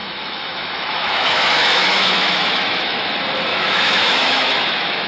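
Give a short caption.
Diesel multiple unit passing at close range over a level crossing: a loud, steady rush of engine and wheels on rail.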